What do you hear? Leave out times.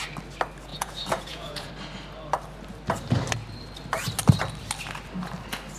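Table tennis rallies: the celluloid ball clicking back and forth between the rubber bats and the table in quick, irregular strings of sharp knocks.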